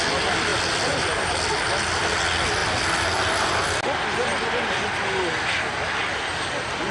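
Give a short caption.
Diesel engines of several combine harvesters racing over a dirt track: a loud, continuous mix of engine noise.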